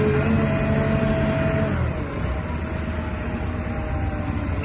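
Perkins diesel engine of a JLG 4013 telehandler running as the machine drives across the yard, then easing back to a quieter idle about two seconds in as it slows.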